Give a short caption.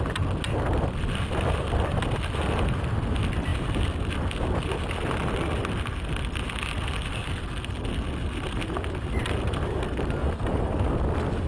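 Mountain bike riding on a dirt trail: a steady low rumble of tyres on dirt.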